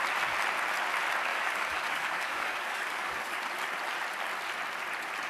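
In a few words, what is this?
applause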